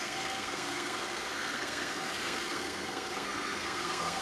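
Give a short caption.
iRobot Roomba s9+ robot vacuum running on a hard wood-look floor.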